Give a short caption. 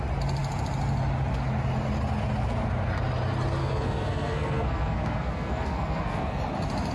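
Steady road traffic noise from cars at a busy intersection beside a freeway.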